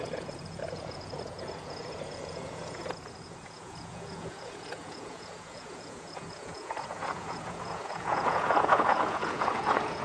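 Outdoor ambience of an insect chirping steadily at about three chirps a second, high-pitched and faint. A louder rushing noise swells about seven and a half seconds in.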